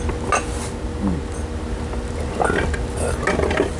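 Ceramic flowerpots clinking and knocking as they are handled: one sharp clink about half a second in, then a few lighter taps near the end.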